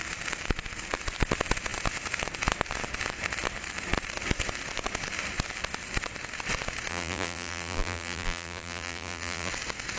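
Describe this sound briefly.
MIG welding arc on steel, a steady dense crackle with spatter that does not break.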